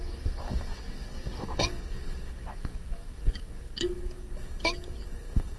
creating the sound by touching the iron strings which tie around the ceramics
18 October 2012, ~17:00